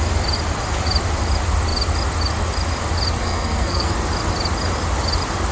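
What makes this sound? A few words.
insect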